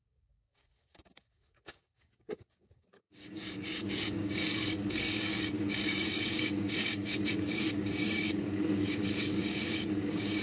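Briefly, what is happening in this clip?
Wood lathe running with a steady hum while a turning gouge cuts the face of a spinning mahogany disc, a scraping, shaving sound that comes and goes with each pass of the tool.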